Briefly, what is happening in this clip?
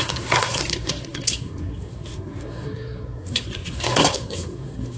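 Plastic toy parts and cardboard packaging being handled and unpacked by hand.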